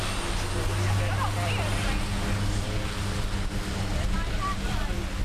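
De Havilland Canada DHC-6-300 Twin Otter's twin turboprop engines and propellers running with a steady low drone as the aircraft taxis along the runway.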